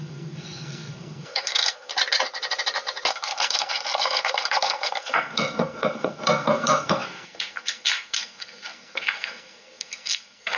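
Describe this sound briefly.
Hand scraping and rasping on a workpiece in irregular bursts of strokes, with pauses between them.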